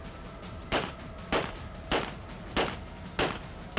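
Six shots from a gas-operated semi-automatic shotgun fired in quick succession, about six-tenths of a second apart, beginning about a second in.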